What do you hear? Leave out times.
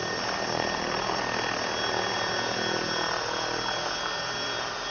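Frenzy 600E electric RC helicopter on a 5S battery hovering and flying about.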